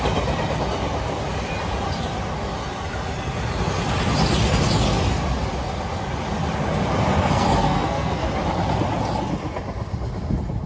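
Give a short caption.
A Class 66 diesel freight locomotive and a long rake of empty freight wagons run through at speed. The loud rumble and clatter of wheels on rail swells and eases a few times.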